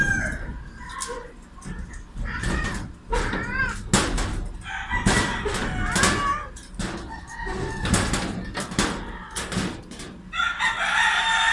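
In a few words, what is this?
rooster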